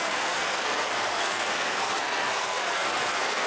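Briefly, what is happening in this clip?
River rapids: water rushing steadily over and between boulders, a continuous even noise.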